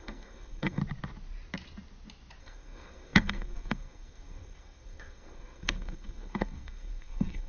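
Irregular sharp clicks and taps of an Allen key and metal fittings being worked at a motorcycle handguard's clamp, the loudest a little over three seconds in.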